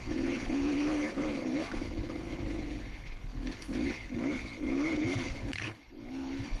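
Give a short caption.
Honda dirt bike engine pulling up a rough trail, its revs rising and falling constantly with the throttle.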